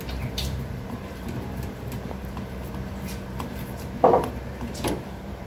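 Screwdriver and a gas water heater's plastic water-valve (diaphragm) housing clicking and scraping as they are handled, with one louder knock-like scrape about four seconds in and a smaller one just after.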